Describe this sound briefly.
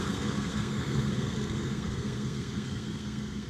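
Small propeller aircraft engine running steadily at low power, as a light aircraft taxis on a grass field.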